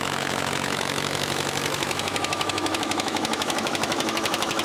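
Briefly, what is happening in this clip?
Eicher 242 single-cylinder diesel tractor engine running close up under a tug-of-war load, a loud, rapid, even knocking of its firing strokes.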